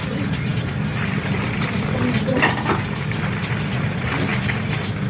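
Aluminium foil crinkling and rustling in irregular faint crackles as it is folded around a turkey neck, over a steady low hum.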